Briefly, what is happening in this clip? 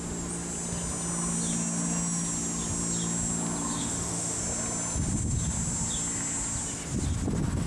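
Roadside outdoor sound.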